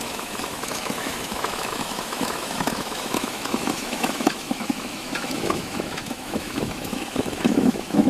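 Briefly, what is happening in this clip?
Homemade pedal-powered snow plow pushing snow along a paved driveway: the plow blade scraping and snow crunching under the tyres.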